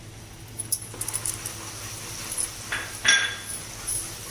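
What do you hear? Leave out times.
Puréed onion-tomato gravy sizzling in butter in a non-stick pan over a high gas flame while a ladle stirs and scrapes it. A few sharp knocks of the ladle against the pan.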